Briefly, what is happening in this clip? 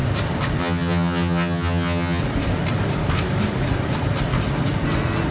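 Kitchen knife mincing on a plastic cutting board.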